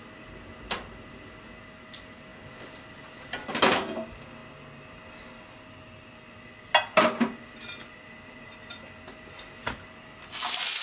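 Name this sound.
frying food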